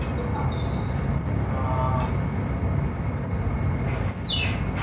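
Otter chirping: two runs of short, high-pitched, downward-falling squeaks, about a second in and again a little after three seconds, the last ones the loudest.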